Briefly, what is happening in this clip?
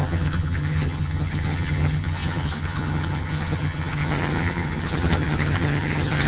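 Wind buffeting the microphone of a mountain bike's handlebar camera while riding fast down a dirt forest trail, with tyre and bike noise over the ground.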